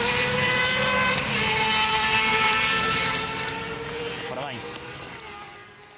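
Propeller aircraft engine running on the airfield, a steady drone that drops slightly in pitch about one and a half seconds in, then fades away toward the end. A brief voice is heard near the end.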